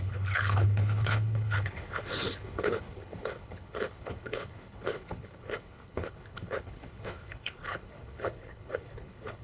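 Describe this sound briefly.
Close-miked chewing and biting of toasted multigrain bread topped with avocado and egg, with crunches and many short sharp mouth clicks scattered through.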